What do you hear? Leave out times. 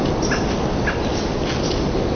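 Small birds chipping in the woods.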